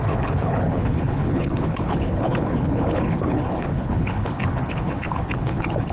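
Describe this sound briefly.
Close-miked eating sounds: wet mouth clicks and smacks while chewing. Irregular sharp clicks run throughout over a steady low rumble.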